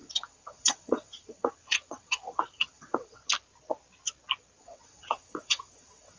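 Wet chewing and lip smacks of someone eating Chinese smoked chicken: irregular short smacks and clicks, a few each second.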